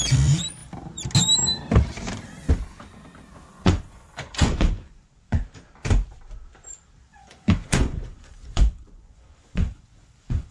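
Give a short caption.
A few high squeaks mixed with knocks, like a door being opened.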